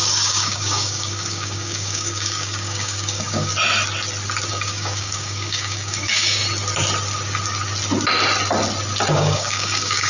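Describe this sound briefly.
Creamy chicken sauce sizzling in a frying pan while a utensil stirs and scrapes, with scattered knocks of metal on metal.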